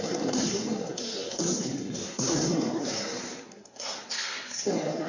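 Armed drill: drill rifles and boots striking a wooden gym floor in unison, a handful of sharp thuds, the loudest about two and a half seconds in, each echoing on in the big gym.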